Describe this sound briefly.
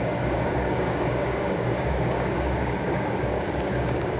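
Alstom Metropolis C830C metro train running, heard from inside the carriage: a steady mix of motor whine tones over wheel-and-track noise.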